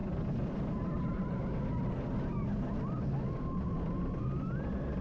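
Intamin single-rail roller coaster car running at speed along its steel rail: a heavy, steady rumble of wheels on track and rushing air, with a faint whining tone that glides upward in pitch in the second half.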